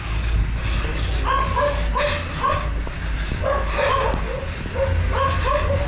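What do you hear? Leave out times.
A dog barking in about four quick runs of two to four short barks each.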